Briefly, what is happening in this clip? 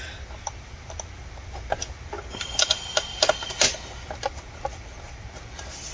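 Small clicks and ticks of a screwdriver seating and tightening laptop hinge screws.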